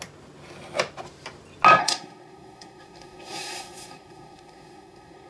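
A pencil is run around a round metal tin lid held on a thin wood strip on a workbench: a few small clicks and knocks, one sharp double clack a little over one and a half seconds in, and faint scratching of the pencil near four seconds.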